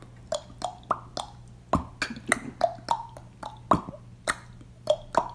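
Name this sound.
pops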